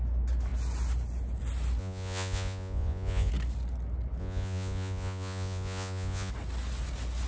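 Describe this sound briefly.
Plastic bag and packaging crinkling and rustling in the hands, in irregular crackly bursts.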